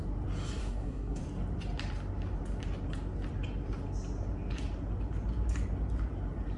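A person eating with the hand from a paper food wrap: scattered chewing and mouth clicks and crinkles of the paper, over a steady low hum.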